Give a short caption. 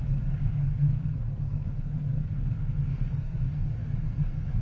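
Car driving at steady speed on a highway, heard from inside the cabin: a steady low rumble of engine and road noise.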